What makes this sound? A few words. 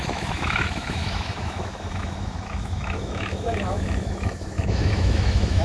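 boat engine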